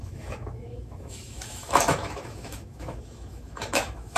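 Light clicks and knocks of small objects being handled and searched through, over a low room hum. The clearest clicks come about two seconds in and twice near the end.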